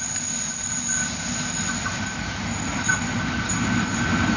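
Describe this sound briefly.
Passenger train's diesel locomotive sounding its horn as it approaches.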